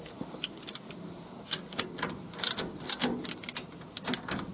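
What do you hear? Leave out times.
Ratchet socket wrench clicking in quick runs as the rocker-shaft bolts on a Nissan SD22 diesel's cylinder head are loosened.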